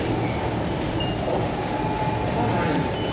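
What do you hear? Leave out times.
Steady room hum of a fast-food restaurant's dining area.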